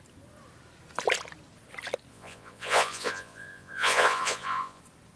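Live freshwater fish thrashing in a bucket of shallow water, splashing and sloshing in several short bursts, the longest about two and a half seconds in and another a little over three and a half seconds in.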